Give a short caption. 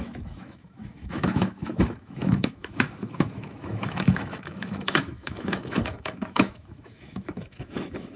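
Plastic bag crinkling and rustling as it is handled, with irregular clicks and knocks close to the microphone.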